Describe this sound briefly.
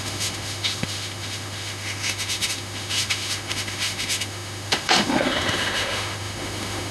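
A paintbrush scratching and rubbing across paper as paint is brushed on in short strokes.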